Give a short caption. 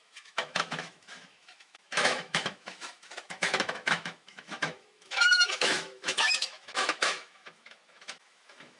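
Metal snow chains clinking and rattling in irregular bursts as they are handled.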